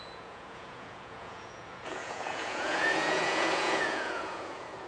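LL-283 (Q5) robot vacuum cleaner: a click and a short high beep as its button is pressed, then a little over one and a half seconds in its motors start, louder, with a whine that rises, holds and falls away as it runs.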